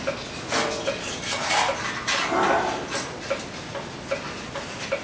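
Black steel stove pipe scraping and clinking faintly against the metal wall sleeve of a chimney as it is worked in, where it is hanging up and will not go in all the way. A faint regular ticking, about two or three a second, runs through the second half.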